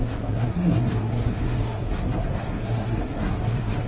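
Pen writing on paper: irregular, faint scratching strokes as an equation is written out by hand, over a low steady hum.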